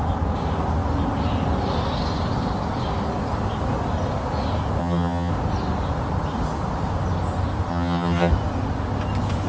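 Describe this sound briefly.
Outdoor ambience.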